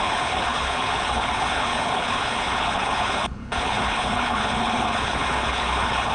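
Steady static hiss from an untuned receiver, with one brief drop-out a little under three and a half seconds in.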